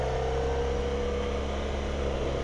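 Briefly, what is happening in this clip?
Motorcycle engine running under way while riding.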